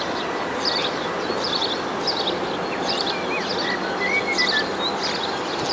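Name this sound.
bird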